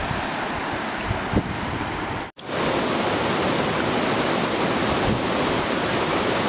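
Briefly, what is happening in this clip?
Stream water rushing over rocks in small rapids, a steady loud rush, with wind rumbling on the microphone.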